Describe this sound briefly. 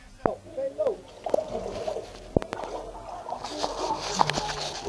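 A person crawling through a corrugated pipe.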